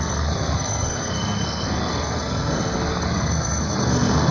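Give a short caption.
Steel wheels of a passenger train squealing against the rails on curving track.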